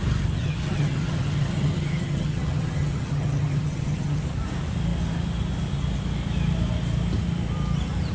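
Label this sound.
monkey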